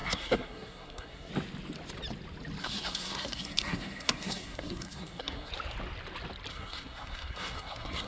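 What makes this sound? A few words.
boat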